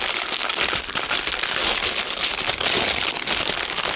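Clear plastic packaging crinkling and rustling as a bundle of small plastic bags of diamond-painting drills is handled and pulled open, louder in places, with small crackles throughout.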